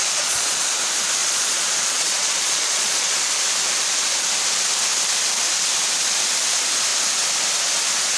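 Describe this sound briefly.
Small waterfall pouring over a rock ledge into a pool: a steady, even rush of falling water.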